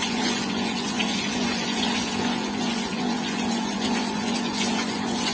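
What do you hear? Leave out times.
Water from a garden hose spraying and splashing over a motorcycle and the wet concrete beneath it, over a steady hum.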